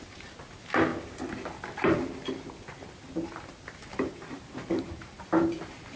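Five-week-old puppies playing with slippers on a carpet: a scatter of short sharp noises, the loudest about half a second in, one and a half seconds in and again near the end.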